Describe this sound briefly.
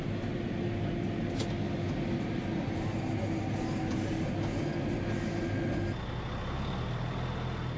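Tractor diesel engine running steadily, heard from inside the cab.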